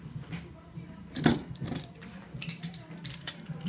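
Scattered handling clicks and knocks from a wooden block being pressed onto a wakeboard and a metal screw clamp being picked up, with one sharper knock about one and a half seconds in.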